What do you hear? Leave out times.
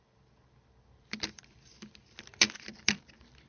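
Clear plastic coin capsule holding a 2017 Somalia Elephant 1 oz silver coin, clicking and rattling as it is handled.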